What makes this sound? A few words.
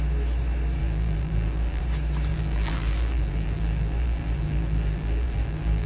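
plastic wrapper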